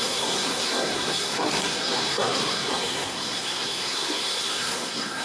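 Inside a moving railway carriage: steady running noise from the train on the track, with irregular knocks and rattles from the wheels and coach body, the two sharpest about one and a half and two seconds in.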